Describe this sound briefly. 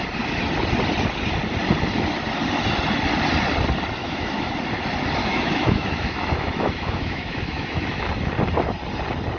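Freight train of rail tank wagons rolling past at low speed, a steady rumble of wheels on rail with sharp clicks every so often, and wind buffeting the microphone.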